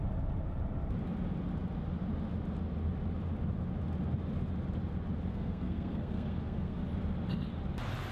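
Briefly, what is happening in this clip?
Car driving on a rain-wet highway, heard from inside the cabin: a steady engine and road rumble with tyre hiss from the wet pavement.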